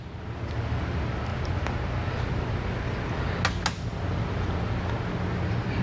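Steady hum of shop ventilation, with two sharp metal clicks just before the middle as a Harley Twin Cam hydraulic tappet is worked out of its bore in the crankcase.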